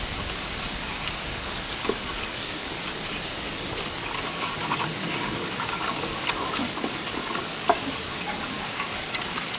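Bavarian mountain hound puppies' paws and claws pattering and clicking on wooden planks: scattered small taps over a steady hiss, one sharper tap about seven and a half seconds in.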